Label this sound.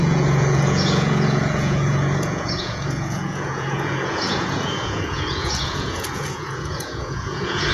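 bird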